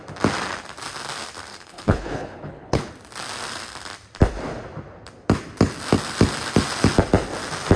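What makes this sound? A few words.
firework cake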